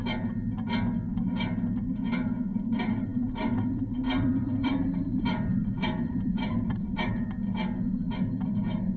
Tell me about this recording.
contact microphones on the flag pole of Kos castle